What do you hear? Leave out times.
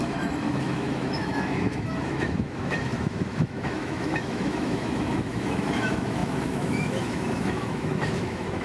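GR12 diesel-electric locomotive's engine running as it pulls away.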